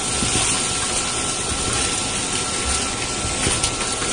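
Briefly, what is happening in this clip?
Braised tofu and black fungus simmering in sauce in a pan, a steady hiss, while a spatula stirs the pieces and knocks against the pan with a few short clicks.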